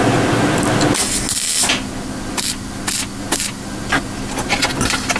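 MIG welder tack-welding sheet metal: short bursts of arc crackle, the longest from about a second in, followed by a scatter of brief clicks and crackles.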